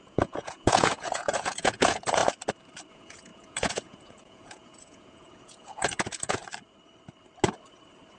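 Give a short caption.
Ice cubes clattering into a plastic cup.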